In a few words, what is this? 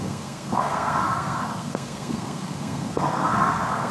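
breath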